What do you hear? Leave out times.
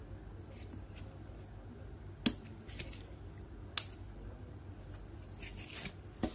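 Plastic pry pick working around the casing of an Asus Zenfone Go X014D phone.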